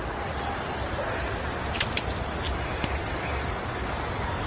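Steady high-pitched insect chorus, like crickets, droning without a break, with two short sharp clicks about two seconds in.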